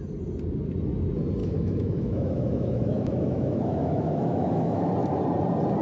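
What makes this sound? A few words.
airliner cabin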